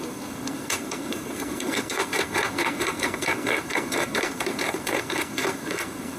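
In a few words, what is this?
screwdriver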